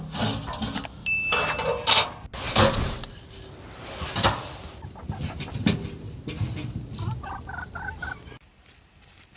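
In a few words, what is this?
chickens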